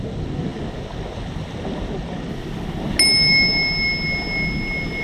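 A small bell struck once about three seconds in, a clear ring that fades slowly over about three seconds, over a steady low rush of surf and wind on the microphone.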